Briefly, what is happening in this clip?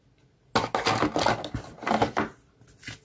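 Handling noise of makeup products being picked up and opened close to the microphone: a few faint clicks.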